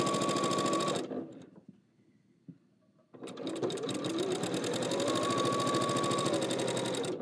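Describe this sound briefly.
Electric sewing machine stitching binding onto a quilt in three runs, the motor speeding up and slowing down each time.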